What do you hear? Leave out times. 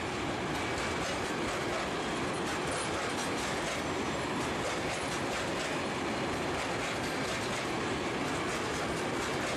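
Freight train of open-top gondola wagons rolling past, a loud steady rumble and clatter of steel wheels on the rails.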